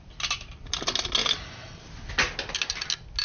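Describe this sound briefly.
Sharp metallic clicks and clinks in an irregular string of a dozen or so, from a bolt-action rifle's action and its brass cartridges being handled between shots, over a steady low rumble.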